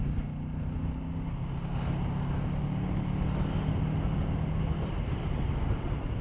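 Motorcycle engine heard from the rider's seat, pulling at a steady note while riding, with wind and road noise; the engine note fades about four and a half seconds in.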